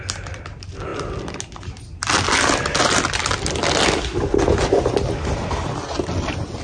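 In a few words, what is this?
plastic packaging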